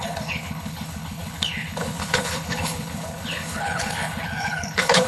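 A rooster crowing with chickens in the background. Near the end come two sharp knocks as duck eggs are set down in an aluminium basin.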